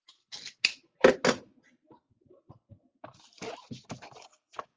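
A cardboard trading-card box being handled by hand: a few sharp knocks and scrapes against the table about a second in, then softer rustling as it is opened.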